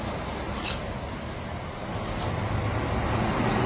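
Low background rumble that grows louder near the end, with one sharp click about a second in.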